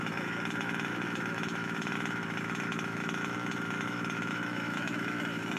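20 cc petrol two-stroke engine of a 1/5-scale Baja RC buggy idling steadily, its pitch holding level without revving.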